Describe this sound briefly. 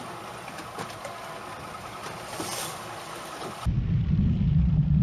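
Steady wind-and-water noise aboard a small fishing boat at sea, with a few brief knocks.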